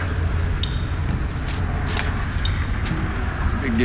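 Steady low background rumble with a few faint, short clicks and ticks.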